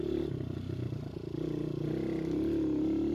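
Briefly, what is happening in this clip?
Viper 150cc dirt bike engine running under way.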